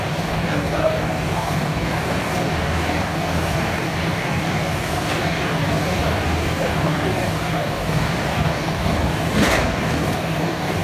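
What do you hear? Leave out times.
Short-cycle melamine laminating hot press running on a factory floor: a steady machine hum under constant plant noise.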